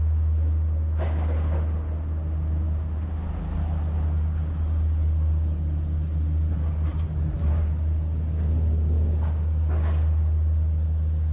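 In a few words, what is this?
vehicle engine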